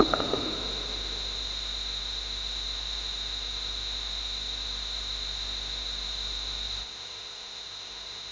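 A single sharp knock right at the start, then a steady electrical hum with a high, thin whine from the church sound system. The low part of the hum cuts off suddenly about seven seconds in, while the whine carries on.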